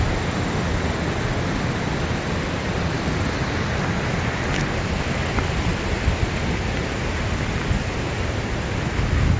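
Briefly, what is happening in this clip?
Steady outdoor hiss of wind.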